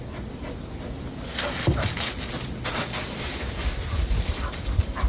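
Dry fallen leaves crunching and rustling under footsteps: irregular crackles begin about one and a half seconds in and go on to the end, with one sharper crunch just after they start.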